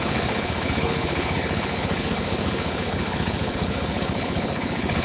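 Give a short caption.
Homemade bandsaw mill running continuously, its blade sawing through teak over the steady hum of the machine's drive. The high hiss of the cut comes and goes several times as pieces are fed through.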